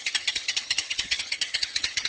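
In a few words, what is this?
clicking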